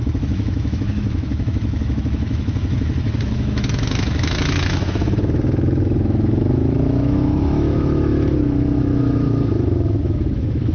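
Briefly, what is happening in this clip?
ATV engine running close by at idle and low trail speed, a steady rumble with the pitch rising and falling a few times as the throttle is blipped.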